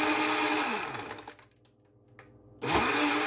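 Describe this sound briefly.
Black & Decker FusionBlade personal blender crushing ice cubes in water.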